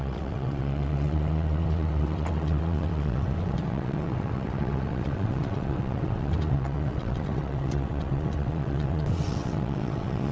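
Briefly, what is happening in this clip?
Vehicle driving at highway speed, heard from inside the cab: a steady engine hum under continuous tyre and road noise.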